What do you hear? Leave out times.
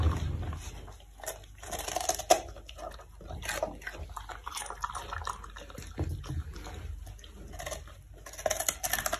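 Chocolate Labrador chewing and biting into a raw cabbage leaf, with irregular wet crunches.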